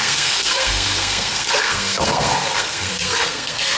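Pork belly cubes sizzling in a wok as a spatula stirs them through caramelized sugar, with several short scrapes of the spatula against the pan. This is the frying step that coats the pork in caramel colour for red-braised pork.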